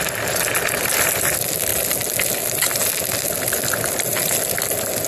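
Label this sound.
frying pan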